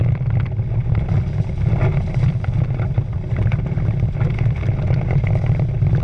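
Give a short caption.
Steady low rumble of wind on the microphone, mixed with water rushing and splashing past the hulls of a Prindle 16 catamaran under sail.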